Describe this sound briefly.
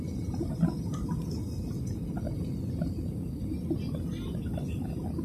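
Airliner cabin noise in flight: the steady low rumble of the engines and airflow heard from a window seat.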